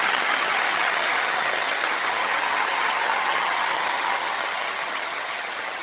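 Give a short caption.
Large audience applauding at the close of a live rock performance.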